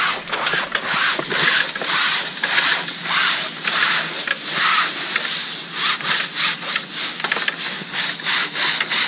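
Aztec screen washer scrubbing an insect window screen as it is pushed up and down through the washer head, in rhythmic rubbing strokes. The strokes quicken about five and a half seconds in.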